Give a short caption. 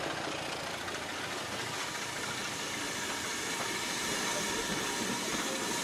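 A steady hiss of steam from a standing steam locomotive runs throughout. A diesel-hauled passenger train approaches on the adjacent track.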